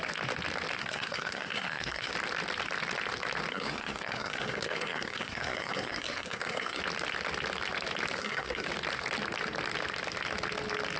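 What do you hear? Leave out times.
A small audience applauding steadily, many hands clapping without a break.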